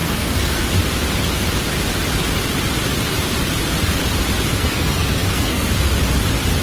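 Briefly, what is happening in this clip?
Water cascading down the stone face of a wall fountain, a steady, even rush of falling water.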